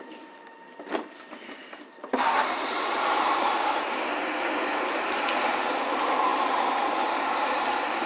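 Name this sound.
hose nozzle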